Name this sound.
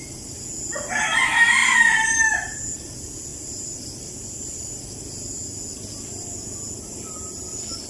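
rooster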